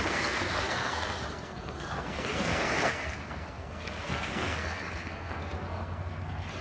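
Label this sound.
waves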